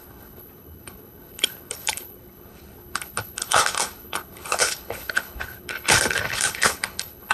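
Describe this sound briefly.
Gloved hands handling a phone's cardboard box insert and the phone, with scattered light taps, clicks and paper rustles.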